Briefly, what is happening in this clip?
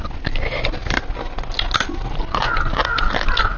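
A person eating fried fish with her fingers close to a clip-on microphone: chewing and mouth sounds with many small sharp clicks as the fish is picked apart and eaten.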